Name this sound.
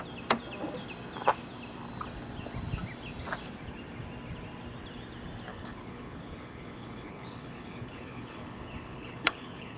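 birds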